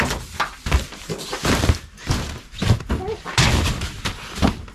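Camping gear, rolled sleeping pads and sleeping bags, being tossed and shoved into a pickup truck bed: a string of thuds and short scuffs, the loudest about three and a half seconds in.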